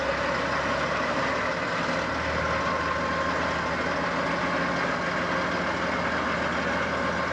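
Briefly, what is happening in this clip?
Diesel semi truck idling steadily.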